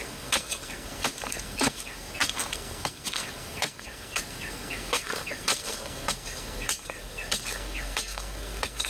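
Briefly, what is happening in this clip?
A long metal blade chopping into hard, root-filled soil in repeated sharp strikes.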